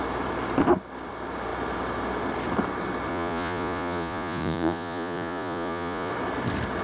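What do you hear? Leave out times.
Upright vacuum cleaners running on carpet.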